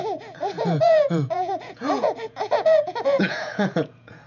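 Infant laughing in several bursts with short breaks between them.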